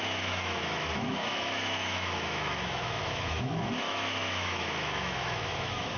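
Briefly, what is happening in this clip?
The 6.0-litre LS V8 of a 2009 GMC Sierra 2500HD, just started and idling through its factory airbox intake.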